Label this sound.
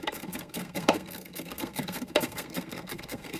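ratchet wrench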